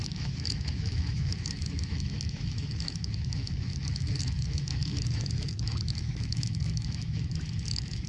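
Steady low rumble of wind and water around a small paddle craft on open sea, with a fine crackle of small irregular ticks.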